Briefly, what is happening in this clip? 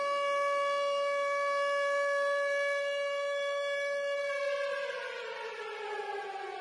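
Tornado warning siren wailing.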